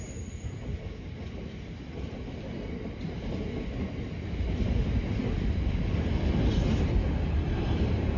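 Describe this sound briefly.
Container flat wagons of an intermodal freight train rolling past, their wheels giving a continuous rumble on the rails.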